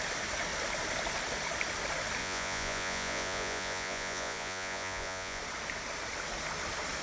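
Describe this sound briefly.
Waterfall: a steady rush of falling and splashing water.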